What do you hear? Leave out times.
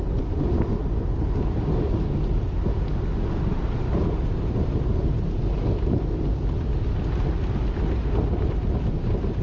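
Wind buffeting the microphone of a camera moving at cycling speed makes a steady low rumble, mixed with the hiss of tyres rolling on coarse chip-seal pavement.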